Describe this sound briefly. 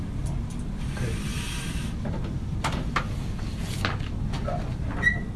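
Steady low room rumble with scattered handling noises.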